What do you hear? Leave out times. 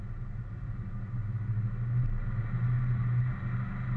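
Car engine running steadily with tyre and road noise, picked up by a camera mounted on the car.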